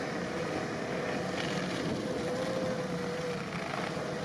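Toyota Land Cruiser 70-series engine running under load as the truck crawls through deep snow, with a steady whine that wavers about halfway through.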